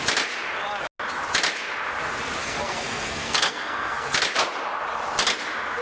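Single gunshots in an indoor shooting range, about seven, fired at uneven intervals over a steady background noise.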